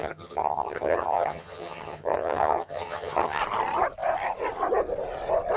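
Dogs fighting: a husky and a tan dog, with a small bulldog-type dog joining in, barking, snarling and yelping in a continuous scuffle.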